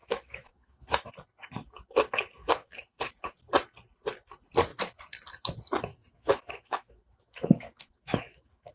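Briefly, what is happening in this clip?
Close-miked chewing of soft braised kimchi and rice: wet mouth smacks and clicks in a quick, irregular run.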